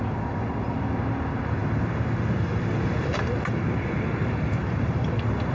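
Steady low road rumble inside a moving car's cabin, with two light clicks about three and a half seconds in.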